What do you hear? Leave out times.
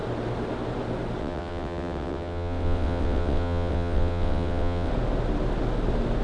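Casablanca Ventura II ceiling fan running: a steady rush of air from the spinning blades over a low motor hum.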